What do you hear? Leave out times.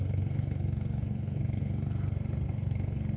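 Small riverboat's motor running steadily at cruising speed, a constant low drone with no change in pitch.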